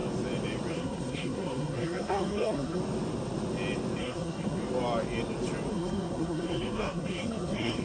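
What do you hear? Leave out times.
Steady road and engine noise inside a moving car's cabin at highway speed, with a man's voice talking over it.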